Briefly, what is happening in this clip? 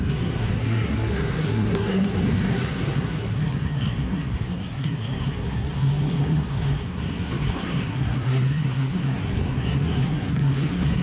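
Low, steady rumble of a motor vehicle engine, its pitch wavering slightly, with the faint scratching of a solid paint marker on a painted board.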